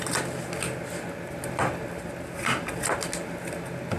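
Tarot cards being handled and drawn from the deck: a handful of light, separate card clicks and snaps, the sharpest about two seconds in, over a faint steady low hum.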